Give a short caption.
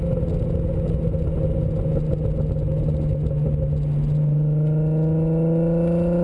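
2004 VW R32's 3.2-litre VR6 engine heard through a BlueFlame non-resonated cat-back exhaust while driving.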